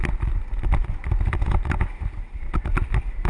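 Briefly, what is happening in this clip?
Mountain bike rattling and clattering as it rides fast down a dry dirt trail, with many irregular sharp knocks as it goes over bumps. A steady low rumble of wind on the microphone runs underneath.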